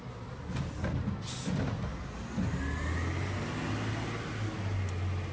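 Heil garbage truck running close by, its engine a steady low drone that grows firmer from about halfway through, with a brief hiss about a second in and a few knocks early on.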